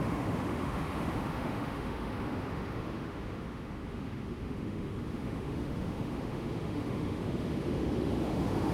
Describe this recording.
At the beach, Sound of the waves, Zoom H2n MS+XY